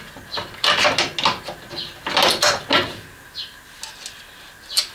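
Knocks and clicks of metal fittings being handled by hand at a snowmobile's front ski mount while a ski widener is fitted: a cluster of sharp knocks in the first three seconds, then a few fainter clicks.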